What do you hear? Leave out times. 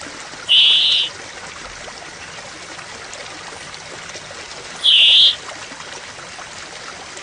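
Brambling singing.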